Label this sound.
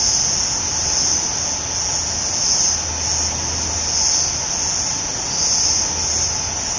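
insect chorus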